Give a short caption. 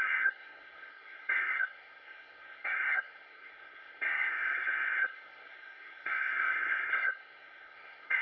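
NOAA Weather Radio heard through a Kaito Voyager Pro weather alert radio's speaker. First come three short SAME end-of-message data bursts.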